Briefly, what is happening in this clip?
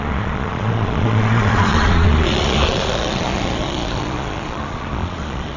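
Road traffic on a multi-lane avenue.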